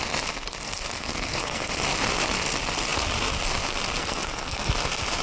Sound effects > Natural elements and explosions
start of smoking shish
tobacco, smoking, shisha